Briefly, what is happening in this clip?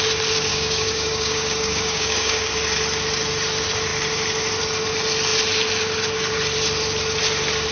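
Wood lathe running steadily with a held whine as the bowl spins under a finishing rag.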